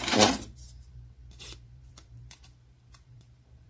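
A short rustle, then a few faint clicks of a plastic ruler and scissors being handled and set against a velcro strip on a table.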